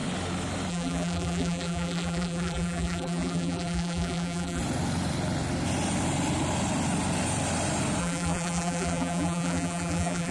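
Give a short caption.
Large military helicopters running on the ground: a loud, steady turbine and rotor drone with a low hum underneath.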